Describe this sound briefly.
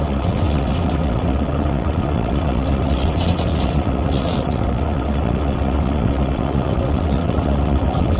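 Heavy diesel engine idling steadily.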